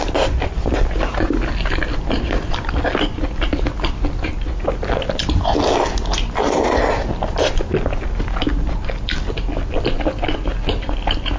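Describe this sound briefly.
Close-miked eating.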